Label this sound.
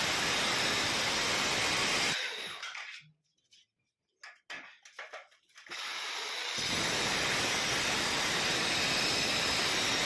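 power tool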